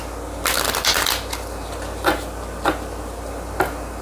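A deck of oracle cards being shuffled by hand: a quick flurry of card clicks about a second in, then three single sharp card snaps over the next few seconds.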